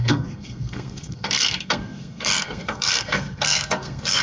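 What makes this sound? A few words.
ratchet wrench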